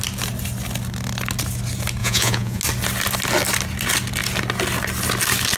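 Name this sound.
paper leaflet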